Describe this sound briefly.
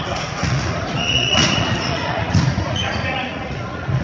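Volleyball being struck during a rally on an indoor court.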